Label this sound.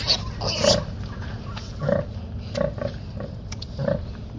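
pig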